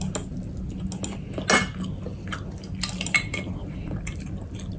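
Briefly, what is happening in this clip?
Metal fork clinking and scraping on a glass dish, with chewing, over a low steady hum.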